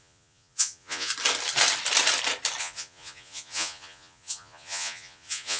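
Small plastic items and packaging being handled: irregular light clicks and crinkling, with a sharp click about half a second in.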